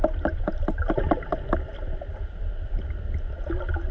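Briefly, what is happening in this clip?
Underwater sound picked up by a camera held below the surface.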